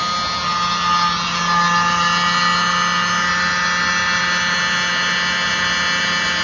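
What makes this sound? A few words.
electric motor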